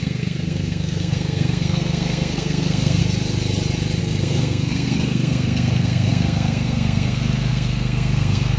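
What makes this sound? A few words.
engine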